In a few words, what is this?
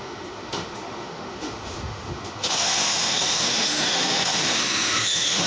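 cordless drill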